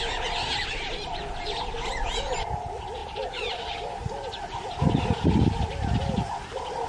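Wild birds chirping and calling all around, many quick overlapping calls over a steady higher drone and a row of repeated lower calls. A little past the middle come a few low thumps and rustles, the loudest sounds here.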